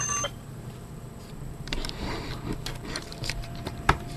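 A chime of several steady tones ends about half a second in. Then comes rustling handling noise with scattered clicks as the webcam is moved, with a sharp click about four seconds in.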